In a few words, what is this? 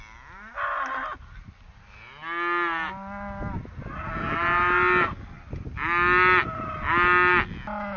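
cattle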